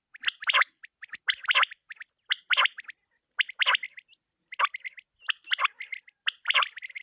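Common quail (batair) calling: short call notes repeated about once a second, some followed by fainter notes.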